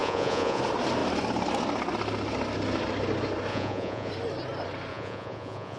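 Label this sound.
aircraft engine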